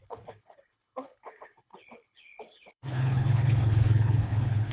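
Aseel chickens clucking in short separate calls, a few of them higher and bending in pitch. About three seconds in, a much louder steady low hum with a hiss over it starts abruptly.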